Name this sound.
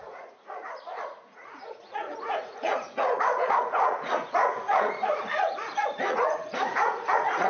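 dogs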